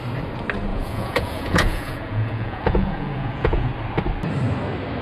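Clicks and clunks from a Mitsubishi Pajero Sport's second-row seat release latch and folding mechanism as the seat is tipped forward. There are about six knocks, and the loudest clunk comes a little under two seconds in.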